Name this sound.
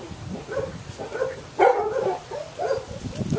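puppy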